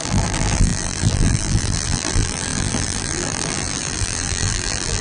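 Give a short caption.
Steady machine noise of an inclined belt conveyor running: a continuous hiss with a thin high whine, and uneven low rumbles now and then.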